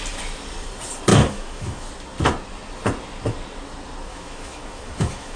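A baby's hands slapping and knocking on a flat-screen TV and its wooden stand: one loud knock about a second in, then several lighter knocks spread over the next few seconds.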